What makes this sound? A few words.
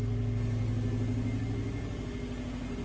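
car engine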